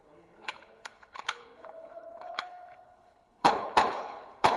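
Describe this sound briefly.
Airsoft guns firing.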